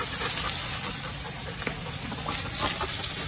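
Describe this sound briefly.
Steady hiss of a garden hose nozzle's jet spraying onto wet concrete, with scattered light clicks.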